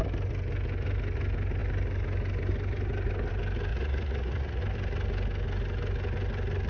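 A fishing boat's engine idling steadily with a low, even hum. There is a short knock just after the start.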